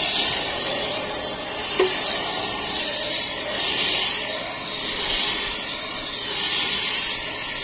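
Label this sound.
torch flame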